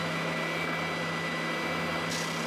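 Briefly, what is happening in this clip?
Scheppach OSM600 oscillating spindle and belt sander running with a steady high whine, quite loud.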